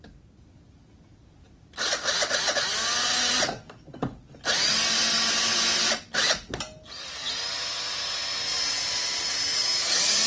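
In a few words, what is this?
cordless drill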